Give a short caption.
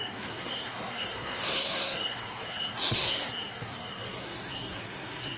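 Crickets chirping in a night-time ambience.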